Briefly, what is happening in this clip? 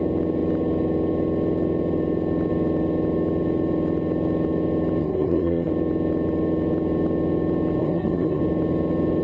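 Hughes 269 helicopter's piston engine and rotors running steadily, heard from the cockpit.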